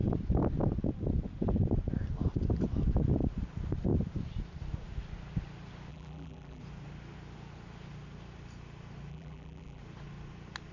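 Gusty wind buffeting the microphone for about five seconds, then a low steady hum. Near the end comes a single sharp click: a golf club striking the ball off the tee.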